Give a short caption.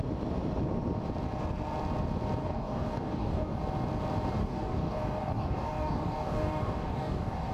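Electric motor and propeller of an Airfield Extreme Surfer 2400mm RC glider whining steadily under heavy wind rush on the onboard microphone.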